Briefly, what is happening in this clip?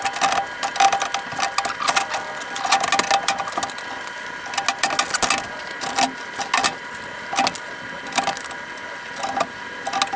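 Sped-up time-lapse sound of grip tape being peeled and pressed onto a scooter deck: a fast, busy chatter of clicks and rustles over a steady high whine.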